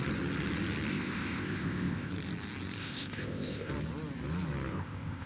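A pack of off-road dirt bike engines revving hard together as the racers pull away from the start. Several engines overlap, their revs rising and falling through the gears around the middle.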